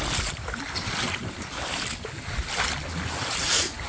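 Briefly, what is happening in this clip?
Wind buffeting the microphone in gusts, with irregular sloshing and splashing of shallow floodwater.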